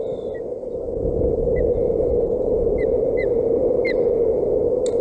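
Wind buffeting the nest-cam microphone: a low rumble over steady background noise that picks up strongly about a second in. Faint short bird chirps recur over it, and two sharp clicks come near the end.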